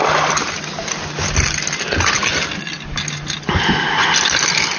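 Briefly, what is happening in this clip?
A hooked bass splashing and thrashing at the surface as it is reeled to the boat, in several irregular splashes.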